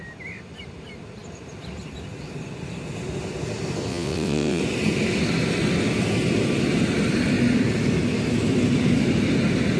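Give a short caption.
Polregio electric multiple unit passing close by.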